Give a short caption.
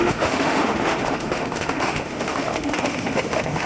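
Industrial double-shaft shredder running, its cutter blades tearing and crushing scrap in a dense, steady clatter and crunch.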